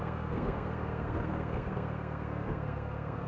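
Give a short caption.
Motorcycle engine running while riding, its pitch rising and falling with throttle and gear changes, over road and wind noise.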